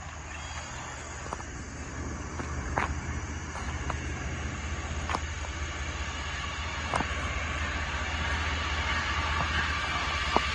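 Approaching Norfolk Southern diesel freight locomotive: a low, steady engine rumble that slowly grows louder as it nears, with a few faint scattered clicks.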